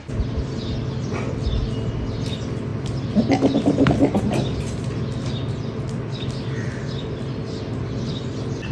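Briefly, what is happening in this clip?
Farmyard sound: small birds chirping over a steady low hum.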